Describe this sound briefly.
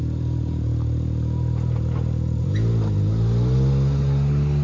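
Can-Am Maverick X3's turbocharged three-cylinder engine running at idle.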